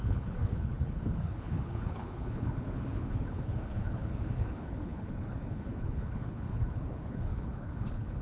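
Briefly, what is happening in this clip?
Wind buffeting a GoPro's microphone: a loud, unbroken low rumble that swells and dips with the gusts.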